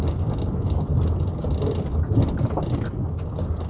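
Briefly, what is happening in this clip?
A car driving slowly, heard from inside the cabin: a steady low rumble of engine and tyres, with scattered light clicks and crackles.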